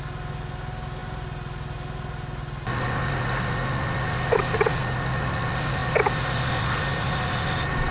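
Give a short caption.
A tow vehicle pulls an empty flatbed trailer out from under a load held up on a forklift.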